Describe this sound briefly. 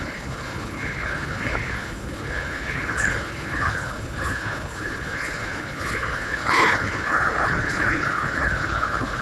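Riding in an auto-rickshaw on a wet road: a steady low rumble of the moving vehicle.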